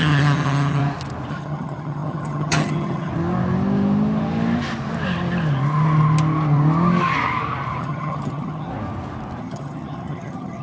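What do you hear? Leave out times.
Mazda Miata's four-cylinder engine revving up and down as it is driven hard around an autocross course, with tires squealing through the corners.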